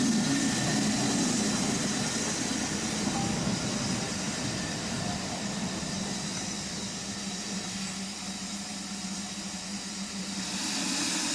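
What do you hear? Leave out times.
Ivatt Class 2MT 2-6-2T steam tank locomotive hissing steam at close quarters, with a few light knocks from the engine.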